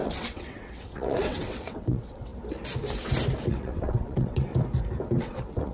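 Soft rustling as a plastic squeeze bottle of white glue is picked up, then a run of small irregular clicks and taps, several a second, as the bottle is squeezed and its nozzle worked over a diorama base.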